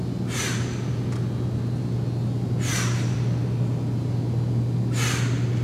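A woman breathing out forcefully three times, about two and a half seconds apart, one breath with each trap bar deadlift rep, over a steady low hum.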